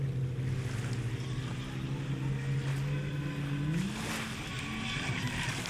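Brushless motor of a WLtoys WL913 RC speed boat running on a 4S lipo: a steady pitched hum that rises in pitch about four seconds in.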